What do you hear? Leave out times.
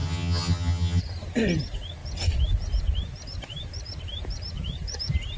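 Short high chirps of small birds over a faint low rumble.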